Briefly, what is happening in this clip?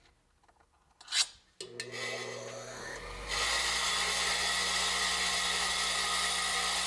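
A few sharp knocks and clicks of tools or parts being handled on a bench.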